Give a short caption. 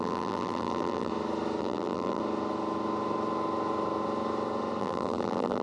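Motorboat engine running steadily under way, over the rush of water along the hull.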